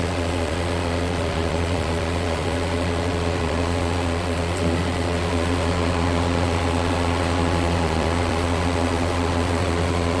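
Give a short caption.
Engine of a hydraulic boom lift running steadily with a deep hum.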